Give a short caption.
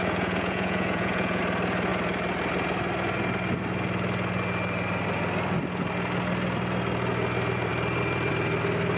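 John Deere 5065E tractor's diesel engine idling steadily.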